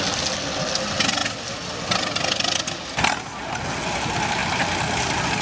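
A vehicle engine running loudly and steadily, with short sharp spikes about a second apart in the first half.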